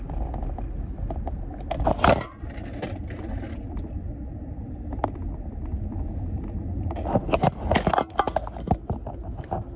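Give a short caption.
Steady low road and engine rumble inside the cabin of a moving 2012 Toyota RAV4.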